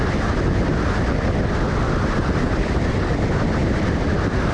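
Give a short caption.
Steady road noise of a moving vehicle, an even rumble with no breaks or changes.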